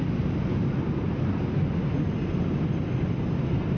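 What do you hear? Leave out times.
Double-stack intermodal freight cars rolling steadily across a trestle: a continuous rumble of wheels on rail, with faint high wheel squeal now and then.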